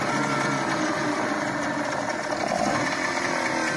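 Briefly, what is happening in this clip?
Small outboard motor running on a test run after servicing, its lower unit in a drum of water; it runs smoothly, with its speed rising and falling a little.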